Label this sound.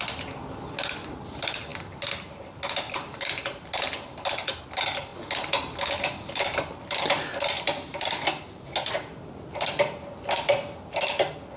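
ratchet handle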